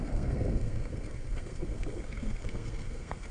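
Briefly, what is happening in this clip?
Muffled rumble of moving water heard through a submerged camera, with many short sharp clicks scattered through it.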